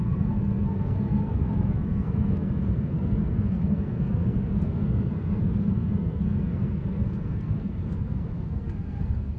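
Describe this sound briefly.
Steady cabin rumble inside an Airbus A380 rolling along the ground just after landing, with spoilers raised.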